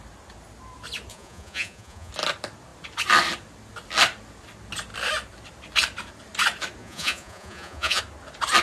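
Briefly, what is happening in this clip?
BMX bike hopped and balanced in place on a wooden beam: irregular sharp knocks and clatters as the tyres and frame land on the wood and the chain and parts rattle, coming in spells with short scuffing stretches between.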